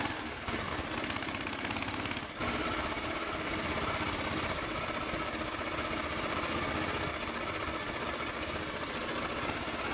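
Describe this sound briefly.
Royal Enfield Bullet 500's single-cylinder four-stroke engine pulling the bike along on the road, with a few brief drops in level early on. It runs without banging or popping on the overrun, its exhaust sealed at the cylinder head.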